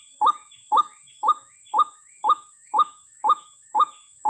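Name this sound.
bird lure call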